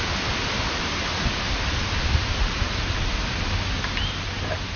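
Steady rush of wind over a riding cyclist's camera microphone, an even hiss with a low rumble.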